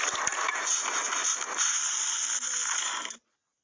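Dense crackling and crunching of hands squeezing and kneading dried floam slime in a bowl. It cuts off suddenly about three and a half seconds in.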